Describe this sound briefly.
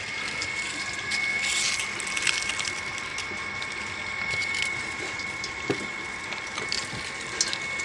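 Milky liquid trickling and dripping through a plastic mesh strainer into a steel pot, while a spoon stirs and scrapes the pulp against the mesh with scattered small clicks. A steady high-pitched tone runs underneath.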